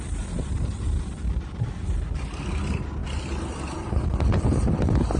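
Car driving, heard from inside the cabin: a steady low rumble of road and engine noise. It grows louder and gustier in the last second and a half.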